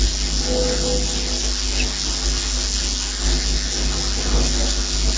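Marker writing on a whiteboard, faint against a steady room hiss and mains hum, with a brief squeak about a second in.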